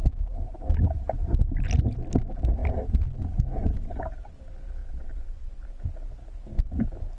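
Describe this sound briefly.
Muffled underwater rumble and sloshing, as heard through a camera in a waterproof housing, with scattered clicks and knocks.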